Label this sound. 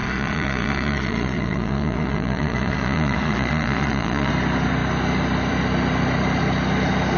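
snowblower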